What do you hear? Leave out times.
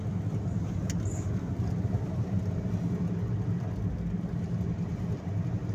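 Car cruising at motorway speed, heard from inside the cabin: a steady low drone of engine and tyre road noise.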